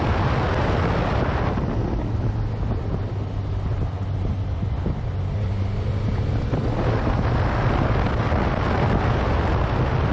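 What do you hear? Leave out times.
Yamaha FZ6R motorcycle's inline-four engine running on the move, its pitch rising and falling with the throttle.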